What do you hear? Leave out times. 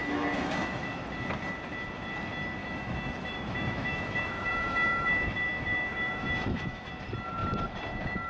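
Diesel passenger trains passing, their locomotive horns sounding several times: a short blast.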